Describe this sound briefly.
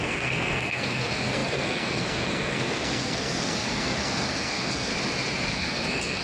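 Heavy rain pouring down in a thunderstorm, a steady hiss.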